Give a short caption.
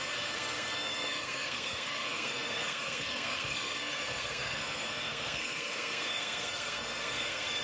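Electric hand mixer running steadily with a steady high whine, its twin beaters churning thick mashed sweet potato and butter filling.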